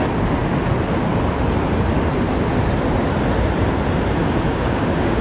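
Steady rush of a fast river current running over shallow rapids.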